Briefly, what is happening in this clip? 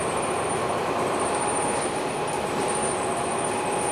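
Cabin sound of a MAN NL323F A22 Gemilang single-deck bus under way at low speed: a steady engine and drivetrain drone with road noise, and a faint high-pitched whine that comes and goes.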